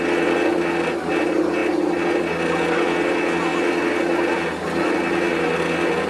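1968 Camaro engine running steadily at a crawl, heard at double speed so it comes across as a fast mechanical whir, easing off briefly a few times.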